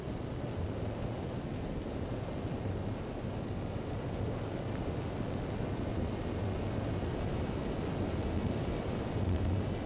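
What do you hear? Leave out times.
Steady loud wind rumble buffeting a drone's onboard microphone, with a faint high whine from its propeller motors underneath; a few stronger gusts come now and then.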